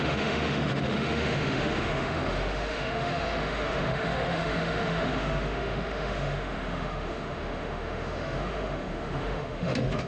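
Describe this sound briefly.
Farm loader's engine running steadily under load, heard from inside the cab while it lifts and carries large square alfalfa bales on a bale fork.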